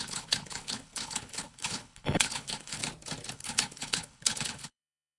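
Typewriter keys typing rapidly, a quick run of sharp clacks with a short break about halfway through and a harder strike just after; the typing stops about four and a half seconds in.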